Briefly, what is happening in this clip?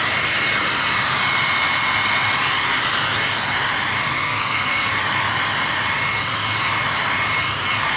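Handheld hair dryer blowing steadily over a leather car seat, its sound wavering as it is swept back and forth, with a thin steady whine. It is drying a freshly sprayed coat of leather lacquer.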